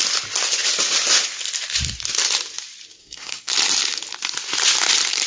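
Small plastic bags of diamond-painting drills crinkling as they are handled, with a brief lull about two and a half seconds in.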